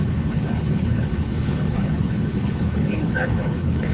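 A television playing a drama scene: a steady low rumble from the soundtrack, with faint brief dialogue about three seconds in.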